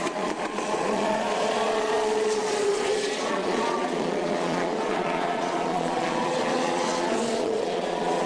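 Stock car engines at racing speed around an asphalt oval, several at once, their pitch sliding up and down as the cars accelerate, lift and pass. The sound is steady and loud.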